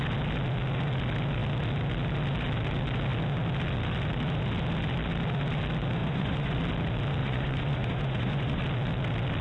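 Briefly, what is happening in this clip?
Light single-engine airplane's piston engine and propeller droning steadily in cruise flight, a constant low hum under a rush of air, heard from a camera mounted outside under the wing.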